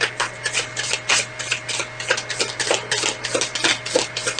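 Tarot deck being shuffled by hand: a faint, irregular run of card clicks and slaps, a few a second.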